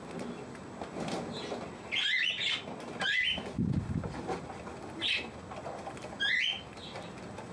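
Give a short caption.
Aviary birds, budgerigars and cockatiels, calling.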